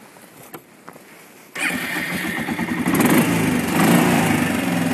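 A 1997 Kawasaki Prairie 400's single-cylinder four-stroke engine starts up suddenly about two seconds in, after a few faint clicks. It is revved lightly twice and then runs at a steady idle.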